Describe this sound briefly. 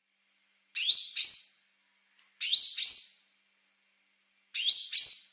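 Female blue-masked leafbird (cucak kinoi) calling in fast, closely packed phrases.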